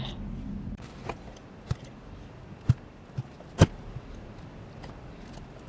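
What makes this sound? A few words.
ball bearing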